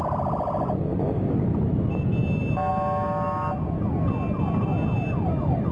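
Many cruiser motorcycle engines rumbling together as the bikes ride slowly past. Over them horns sound: one ends about a second in, another blares for about a second near the middle. Then a rapid falling warble, like a siren, repeats several times a second.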